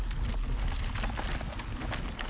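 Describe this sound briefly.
Wind buffeting the microphone over the rumble and rattle of a mountain bike riding a forest trail, a steady rush.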